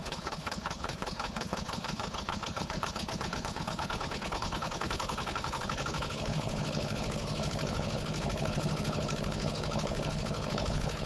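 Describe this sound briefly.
Kirloskar HA-294 two-cylinder diesel generator-set engine running just after a tappet adjustment.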